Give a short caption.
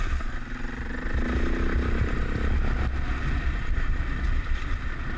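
Dirt bike engine running while the bike is ridden, its note changing with the throttle, under heavy wind rumble on the helmet or bike camera's microphone.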